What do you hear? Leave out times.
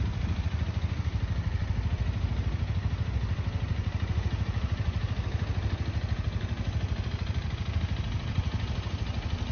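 Honda Rebel 250's single-cylinder engine idling steadily.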